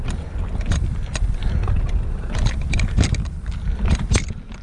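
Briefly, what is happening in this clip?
Wind buffeting the microphone of a mountain bike's action camera as the bike rides over rough ground, with frequent sharp clattering knocks from the bike rattling.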